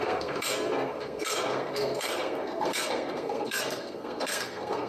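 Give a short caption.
Hand-operated 1880s level-crossing barrier being cranked up.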